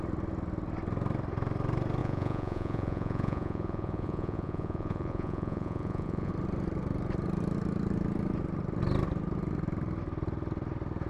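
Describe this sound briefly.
A small motorbike engine runs throughout, its note rising and falling with the throttle as it is ridden. A few short sharp knocks are heard along the way.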